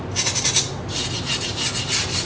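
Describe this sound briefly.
Hand-sanding the edge of a workpiece with a small red sanding pad: quick back-and-forth scratchy strokes in several runs, broken by short pauses.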